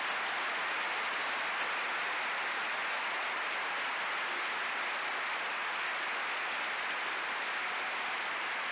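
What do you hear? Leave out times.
Large concert-hall audience applauding: dense, steady clapping without a break.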